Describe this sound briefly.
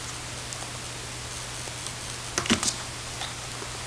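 Kittens' paws and claws tapping and scrabbling on a hard floor and plastic base as they play.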